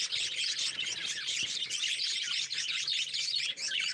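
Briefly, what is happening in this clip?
A flock of budgerigars chattering continuously, a dense overlapping mix of quick high chirps.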